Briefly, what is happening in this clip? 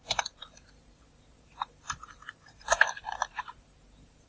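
Computer keyboard keystrokes and mouse clicks: scattered, irregular taps in small clusters.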